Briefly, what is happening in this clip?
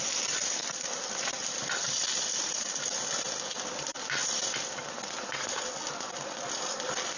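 Masala-marinated chicken pieces sizzling steadily as they fry in hot oil, while a steel spoon stirs them and now and then knocks against the pan.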